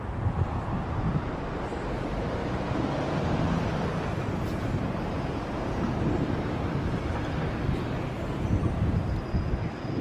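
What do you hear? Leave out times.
Steady road traffic noise from car, van and truck engines running in slow-moving city traffic.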